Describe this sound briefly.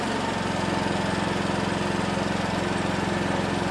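Kohler Magnum 12 single-cylinder engine on a Wheel Horse garden tractor starting on the key.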